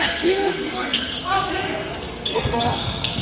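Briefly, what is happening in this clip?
A basketball bouncing on a hardwood gym floor as players dribble, mixed with players' indistinct voices and calls echoing in a large gym.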